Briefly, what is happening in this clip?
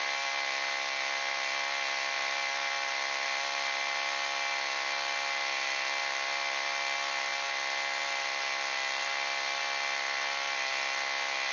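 Chainsaw winch driven by a 111cc (6.5 hp) chainsaw engine, running steadily at high speed under load as it winds in and drags a log.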